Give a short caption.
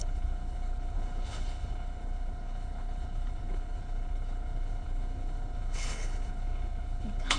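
A loud, steady low hum with a constant high tone, typical of camcorder recording noise.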